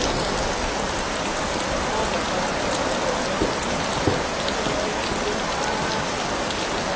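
Steady rain falling, an even hiss with scattered drop taps.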